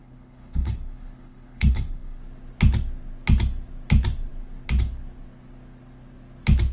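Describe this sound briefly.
Computer keyboard key struck about a dozen times at uneven intervals, each press a sharp click with a dull thump, paging through long terminal output at a '--More--' prompt.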